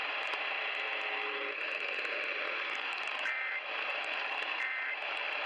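Eton weather radio's speaker giving a steady loud static hiss, with two short two-tone data bursts just over a second apart in the second half: the EAS/SAME end-of-message code that closes the NOAA Weather Radio alert.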